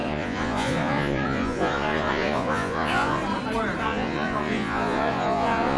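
Chatter: several voices talking continuously over one another, none of it clearly picked out.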